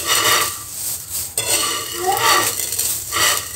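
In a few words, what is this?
noodles rubbed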